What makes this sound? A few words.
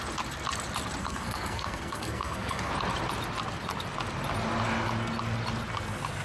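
horse hooves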